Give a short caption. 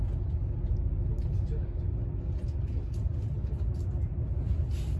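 City bus engine and road rumble heard from inside the cabin.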